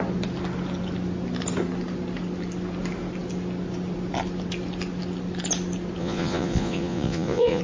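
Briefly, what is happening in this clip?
A white-faced capuchin monkey eating, with scattered small clicks and smacks of chewing and handling food and a few brief, high-pitched chirps, over a steady low hum.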